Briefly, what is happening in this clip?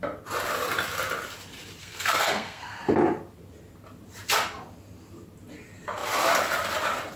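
Repeated scraping strokes of a steel plastering trowel spreading and dragging bonding plaster across a patched brick wall, with scoops of plaster from a plastic bucket.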